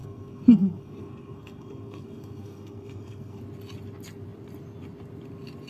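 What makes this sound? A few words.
spoon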